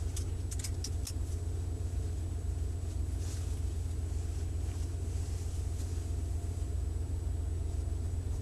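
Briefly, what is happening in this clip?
Ford van's 351 Windsor V8 running steadily through a Flowmaster Delta Flow 50 series single-inlet, dual-outlet muffler, a low, even exhaust note heard from inside the van.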